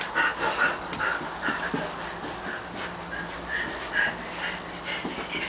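A person panting in short, quick, irregular breaths, densest and loudest in the first second.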